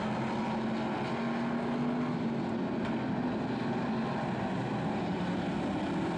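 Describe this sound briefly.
A pack of hobby stock dirt-track race cars running at racing speed, several engines overlapping, their pitch rising and falling as they work through the turns.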